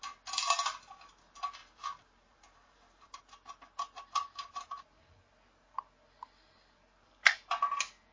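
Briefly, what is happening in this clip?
Light, irregular metallic clicks and taps, each with a brief ring, as small metal parts are handled.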